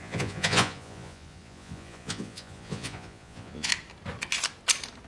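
Irregular footsteps with small clicks and knocks of objects being handled, a dozen or so spread over several seconds, over a faint low hum.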